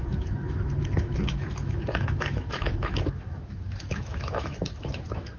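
Poodle eating, chewing and smacking its lips in an irregular run of short wet clicks.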